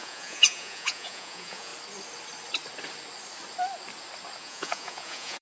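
Outdoor ambience with a steady high insect drone. A few sharp clicks sound through it, the loudest just under half a second in, and a short faint chirp comes about three and a half seconds in. The sound cuts out just before the end.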